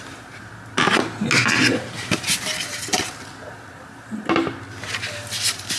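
Plastic engine cover of a 2020 Dodge Charger Hellcat being pried up and lifted off its mounting grommets. It gives several sharp plastic clicks and knocks spread over a few seconds.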